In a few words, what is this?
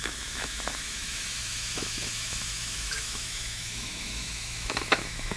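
pouring drink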